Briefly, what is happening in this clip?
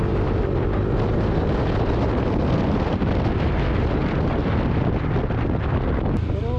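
Heavy wind rumble on the microphone of a Yamaha NMAX scooter riding at road speed, with the scooter's engine and road noise underneath.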